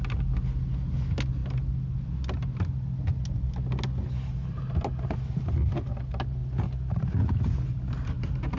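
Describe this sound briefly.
Hands pressing, tapping and knocking on a Mercedes-Benz CLS550's door trim, wood panels and switchgear, making many short sharp clicks and taps as the trim is checked for creaks and rattles. A steady low hum runs underneath.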